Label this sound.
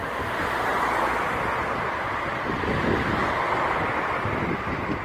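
car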